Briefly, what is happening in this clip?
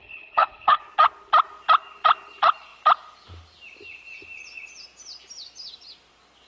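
Turkey yelps.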